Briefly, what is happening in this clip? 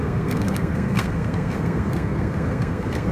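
Steady low roar of an Airbus A319 cabin in cruise, heard from a rear economy seat, with several short spells of plastic snack-wrapper crinkling as a snack pack is opened and handled.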